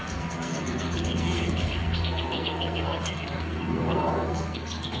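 A bird calling in quick runs of high chirps, several notes a second, with a second run near the end, over a low steady hum.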